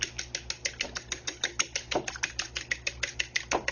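A fork beating raw eggs in a ceramic bowl, its tines clicking against the bowl in a fast, steady rhythm of about eight clicks a second.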